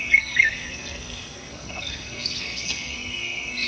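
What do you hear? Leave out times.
Wild birds singing.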